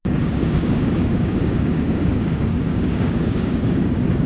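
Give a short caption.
Steady low rumble of wind on the microphone over the wash of small waves at the shoreline.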